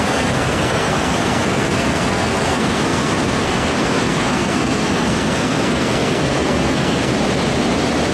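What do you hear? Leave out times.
Waterfall: white water plunging and churning through a narrow rock gorge, a loud, steady rush of water with no breaks.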